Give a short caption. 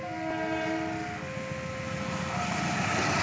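Container freight train hauled by a CC 203 diesel-electric locomotive passing close by.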